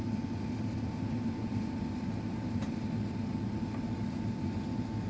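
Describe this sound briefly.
Steady low rumble of an Airbus A380 heard from inside the passenger cabin: engine and airflow noise.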